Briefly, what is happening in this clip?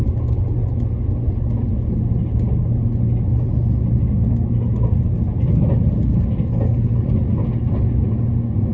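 Running noise of a JR East E353 series limited express train at speed, heard inside the passenger car.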